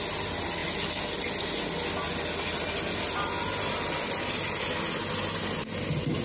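Coconut milk pouring from a small saucepan into a large aluminium pot of sautéed vegetables: a steady rushing sound that stops about five and a half seconds in. A few short knocks follow near the end.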